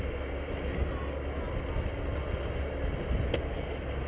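Vehicle engine running steadily with a low drone, and one sharp click about three and a half seconds in.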